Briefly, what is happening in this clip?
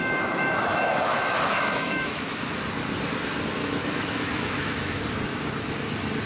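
Norfolk Southern diesel freight locomotive sounding its horn on the approach to a grade crossing.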